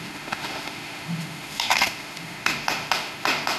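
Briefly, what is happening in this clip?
Hard plastic candy eggs and candy containers clicking and tapping against each other as they are picked up and handled, in an irregular run of sharp clicks with short pauses.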